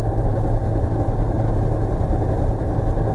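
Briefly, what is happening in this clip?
Bell UH-1 Huey helicopter in flight, heard from inside its cabin: the turbine engine and main rotor make a loud, steady drone with a strong low hum.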